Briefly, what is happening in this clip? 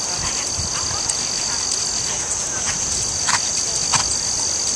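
Steady high-pitched insect chirring in two held tones; the lower one breaks off and resumes a couple of times.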